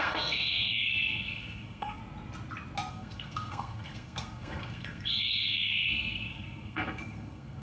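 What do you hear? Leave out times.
A metal ladle dipping into a glass bowl of milk-and-yogurt mixture and pouring it into small glass jars.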